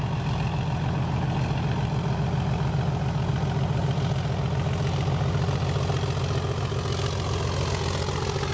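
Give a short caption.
Class 37 diesel locomotive's English Electric V12 engine running as it approaches hauling a train of tank wagons.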